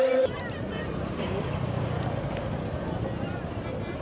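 A burst of crowd shouting that cuts off abruptly about half a second in, giving way to steady outdoor street noise: wind buffeting the microphone, with faint distant crowd voices.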